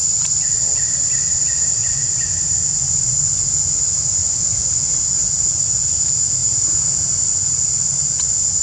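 Steady, high-pitched drone of insects, unbroken throughout, over a low rumble.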